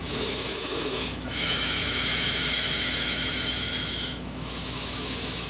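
A person breathing heavily close to a microphone: one breath of about a second, then a longer one of about three seconds, then a fainter breath near the end.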